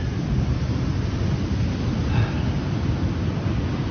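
Steady rushing noise of surf on the beach mixed with wind buffeting the microphone.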